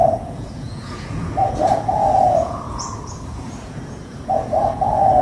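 A dove cooing: three phrases of low coos, each about a second long and a few seconds apart. Faint high chirps from another small bird come in between.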